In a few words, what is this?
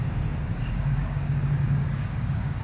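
ambient noise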